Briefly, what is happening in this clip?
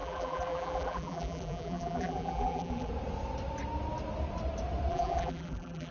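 BART commuter train riding, heard from inside the car.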